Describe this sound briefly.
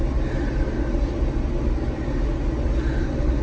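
Steady low background rumble and hum, with no distinct sounds standing out.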